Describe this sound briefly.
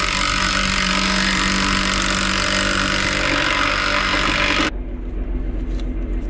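A large tracked tractor's engine running steadily.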